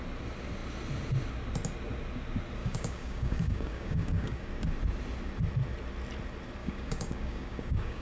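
Computer mouse clicks and keyboard arrow-key presses: a few sharp clicks among softer taps.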